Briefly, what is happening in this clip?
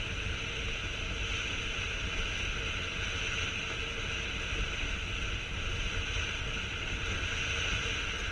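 Iceboard runners gliding fast over lake ice: a steady scraping hiss with a high ringing edge that gets softer and louder in stretches, over wind rumble on the microphone.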